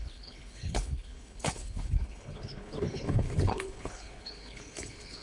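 Bracken ferns rustling as they are pushed through and gathered by hand, with a few sharp snaps or cracks of stems, about a half, one and a half and three and a half seconds in.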